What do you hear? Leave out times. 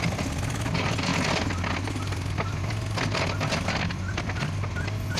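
JCB backhoe loader's diesel engine running steadily while its bucket digs and dumps red soil and stones, with scraping and clattering of earth and rocks throughout.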